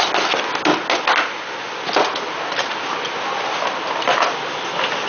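Empty cardboard box and its insert being handled and set down on a table: a quick run of short knocks and scrapes in the first two seconds or so, then a couple more knocks about four seconds in.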